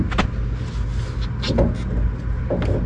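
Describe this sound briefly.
Scattered metal clinks, knocks and short scrapes as a replacement front CV axle is handled and worked into place in the suspension, over a steady low rumble.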